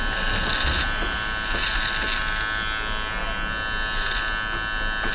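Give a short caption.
Electric hair trimmer buzzing steadily as it trims a beard along the cheek and sideburn.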